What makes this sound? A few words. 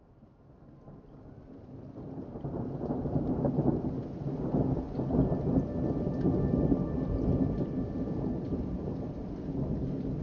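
thunderstorm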